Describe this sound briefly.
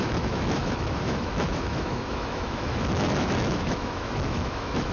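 Wind buffeting the microphone of a Yamaha Ténéré 700 motorcycle cruising at highway speed. The bike's parallel-twin engine and tyre noise run steadily beneath the wind.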